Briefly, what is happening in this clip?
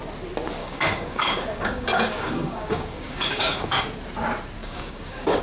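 Dishes and cutlery being handled, clinking and clattering in a run of irregular knocks.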